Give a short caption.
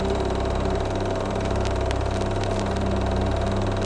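A steady low drone with several held tones and a slowly pulsing bass, with scattered faint clicks over it.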